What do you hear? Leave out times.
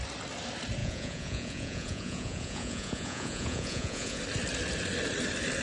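Battery-powered toy train engine whirring steadily as it hauls a short train of toy trucks along plastic track, with a light rattle of wheels.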